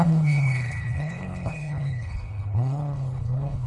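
Rally car's engine at high revs as it passes close by, its pitch dropping sharply as it goes past. The revs then rise and fall repeatedly as the driver works the throttle and gears through the bend, with a thin high squeal for about two seconds early on.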